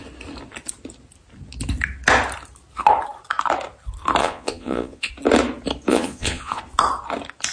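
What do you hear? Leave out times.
Close-miked biting and chewing of something hard and crunchy.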